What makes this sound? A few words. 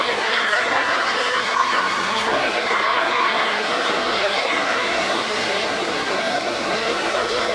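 crowd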